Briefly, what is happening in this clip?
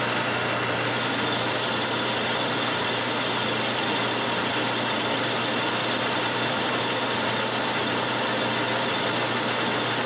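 Metal lathe spindle turning at 500 RPM while a parting tool cuts off 1¼-inch steel bar under power feed, with oil dripped onto the cut: a loud, steady machining noise over a constant motor hum.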